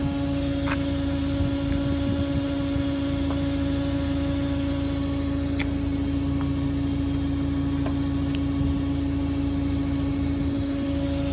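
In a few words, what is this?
pressure washer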